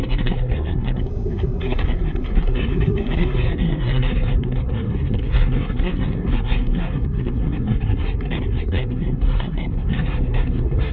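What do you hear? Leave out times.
Inside the cabin of a moving 2023 Suzuki Dezire with a manual gearbox, a steady low drone of road and engine noise is heard, with the engine itself barely audible. Frequent light rattling and clicking sounds over it: a phone camera rattling against the dashboard, and a rosary hung on the dash knocking on the dash cam.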